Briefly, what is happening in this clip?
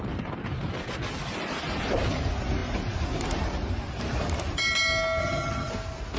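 Violent storm wind buffeting the microphone in a steady low rumble, with a few abrupt changes in the sound.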